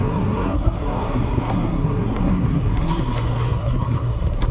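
Volvo 940 rally car's engine heard from inside the cabin at speed on a gravel stage: running hard, then easing off about a second in with its pitch falling, then pulling steadily again at lower revs. Under it, a constant rush of tyre and gravel noise with scattered sharp ticks.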